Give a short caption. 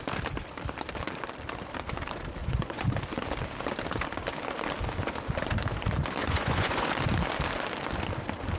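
Drops pattering on a tarp as light rain tails off.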